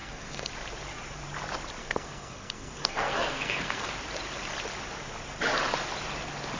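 Asian elephant wading through a shallow muddy pool, water sloshing and splashing around its legs, with two louder splashing spells starting about three seconds and five and a half seconds in.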